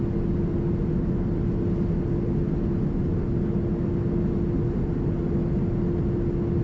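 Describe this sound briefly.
Steady cabin drone of a Boeing 787-9 Dreamliner heard from a window seat: engine and airflow noise, with a steady low hum running through it.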